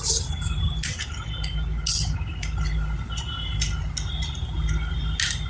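Wires and small parts being handled: a series of sharp clicks and snips at uneven intervals, over a steady low hum.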